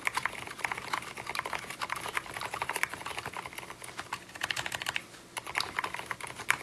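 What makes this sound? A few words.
mechanical keyboard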